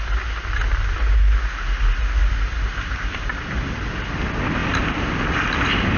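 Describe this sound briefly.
Wind buffeting the camera microphone while a skier runs downhill, with the skis hissing and scraping over packed snow.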